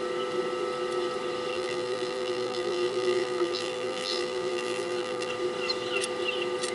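A steady electrical hum made of several level tones, with a few faint crackles about halfway through.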